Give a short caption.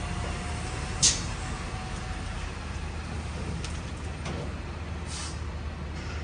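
Semi truck's diesel engine idling steadily.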